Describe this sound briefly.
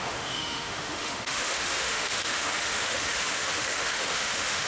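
Small rocky creek trickling and flowing steadily over stones, with a few short bird chirps.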